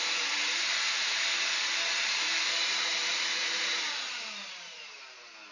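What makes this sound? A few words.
handheld vacuum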